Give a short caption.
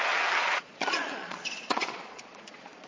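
Tennis rallies on a hard court.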